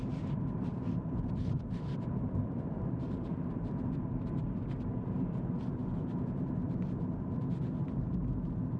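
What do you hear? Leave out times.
Steady road noise heard from inside a moving car: a constant low engine and tyre rumble.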